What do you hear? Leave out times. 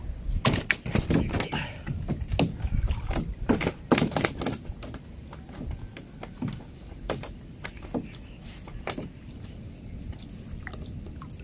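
River water sloshing and splashing around a person wading chest-deep.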